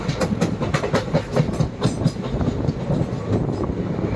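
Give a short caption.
A train running along the track.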